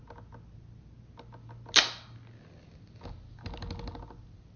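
Fingers working the seal on an iPhone 12 Pro box: light clicks and scratches on the cardboard, one sharp snap about two seconds in, and a short stretch of scratching and tearing near four seconds in as the seal is peeled.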